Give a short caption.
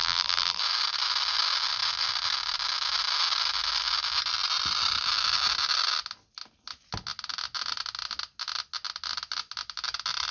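Geiger counter clicking with its probe held against pitchblende uranium ore.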